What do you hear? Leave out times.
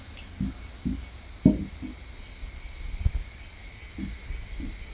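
Marker-on-whiteboard drawing: scattered short knocks and taps as the pen strikes and drags across the board, with insects chirping steadily in the background.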